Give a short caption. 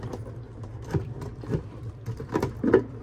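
Scattered clicks and knocks of a clear plastic food container and the cashews inside being handled, its lid worked and a pet monkey's hands rummaging in for nuts.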